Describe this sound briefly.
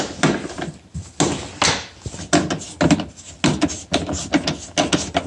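Hand ratchet with an 8 mm socket clicking rapidly and unevenly as it backs out screws under the hood of a car.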